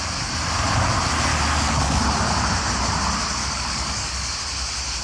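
A motor vehicle passing on a road, its tyre and engine noise swelling about half a second in and fading away again, over a low rumble of wind on the microphone.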